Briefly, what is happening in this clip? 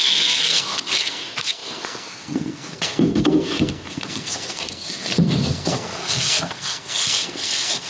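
A gypsum drywall board being cut by hand: bursts of scraping, rasping strokes with short clicks. Later come a few deeper knocks and thuds as the board is handled.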